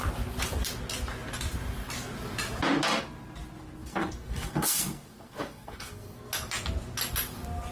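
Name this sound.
impact wrench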